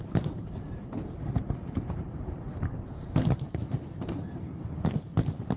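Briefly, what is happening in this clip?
Aerial firework shells bursting in a display: about six loud bangs, uneven in spacing, with fainter pops and crackles between them over a steady low rumble.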